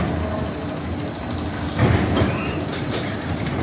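Steel spinning mouse roller coaster car rolling along its track: a steady rumble of wheels on the rails, with a few short clicks about halfway through.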